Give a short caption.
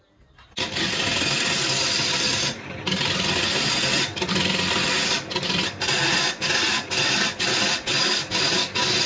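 Burt wood lathe turning a bark-covered log while a gouge roughs it down.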